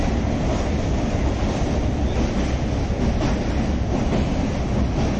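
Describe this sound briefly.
Passenger train running across a river girder bridge, heard from inside the coach: a steady, loud rumble and rattle of wheels on the rails with faint rail-joint clicks.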